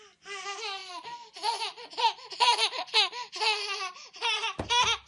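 A toddler laughing hard: a quick run of high-pitched laughs one after another, with a dull bump near the end.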